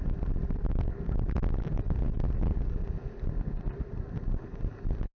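Heavy wind buffeting on a bicycle-mounted camera's microphone while riding in heavy rain, with scattered sharp clicks. The sound cuts off abruptly near the end.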